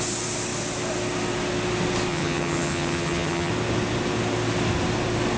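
JR West 221 series electric train standing with its doors open, its onboard equipment and roof air conditioners humming steadily with a fixed tone. A short hiss sounds just after the start.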